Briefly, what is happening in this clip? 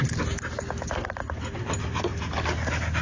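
A dog panting close by, with scattered clicks and clatter of plastic toys being handled.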